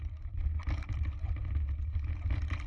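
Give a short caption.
Mountain bike descending a rocky trail: a steady stream of rattles, clatters and knocks as the tyres and frame go over stones and loose rock, under a heavy rumble of wind buffeting the microphone.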